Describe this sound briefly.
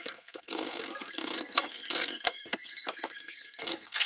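Irregular clicking, knocking and rattling of clamps and wooden battens being handled on a surfboard glue-up jig.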